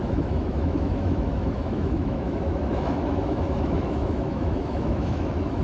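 Bombardier R142 subway car running at speed, heard from inside the car: a steady rumble of wheels on rail and car body noise.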